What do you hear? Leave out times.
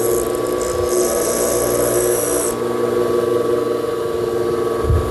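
Bench grinder running with a steady hum and a faint held whine.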